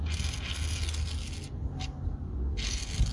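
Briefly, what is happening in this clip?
Coolant fizzing and hissing as it foams out around the cap of a Cummins ISX15's high-pressure coolant tank, over the low steady hum of the running engine. Combustion gas is being forced into the cooling system, the sign of a broken cylinder head gasket.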